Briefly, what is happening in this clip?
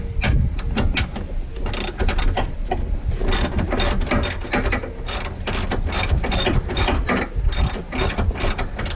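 Hand socket ratchet clicking as a bolt on the transmission mount bracket is worked loose.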